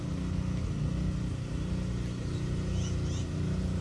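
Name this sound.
engine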